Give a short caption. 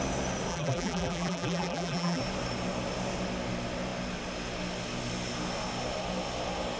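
Seaplane turboprop engines running.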